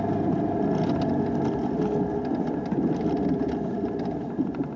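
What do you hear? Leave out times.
Four-wheel-drive vehicle's engine and drivetrain heard from inside the cab as it crawls over a rough dirt trail, with scattered knocks and rattles from the bumps.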